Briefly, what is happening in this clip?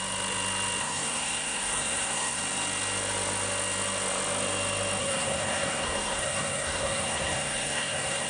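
Airwolf-style scale RC model helicopter hovering close by, giving a steady whine of several pitches from its drive and rotor.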